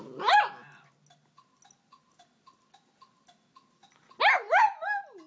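Small dog barking in play with another dog: two quick high barks at the start, then a burst of three more about four and a half seconds in, the last one falling in pitch.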